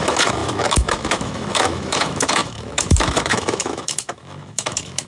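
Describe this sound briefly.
Beyblade spinning tops clashing against each other: a rapid, irregular clatter of sharp clicks and hard knocks.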